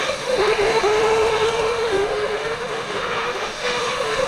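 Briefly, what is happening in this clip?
Handheld propane torch burning steadily with a wavering tone.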